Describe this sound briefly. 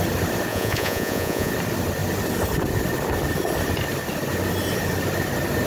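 Steady mechanical hum with a thin high whine, like a running fan or machinery, with a few light clicks as small plastic connectors are handled.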